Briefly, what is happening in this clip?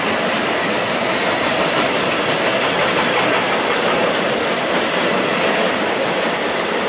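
A train passing through the station at speed.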